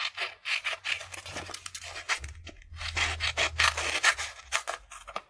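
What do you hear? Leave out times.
Paper being cut with scissors: two long runs of crisp snipping and rasping paper.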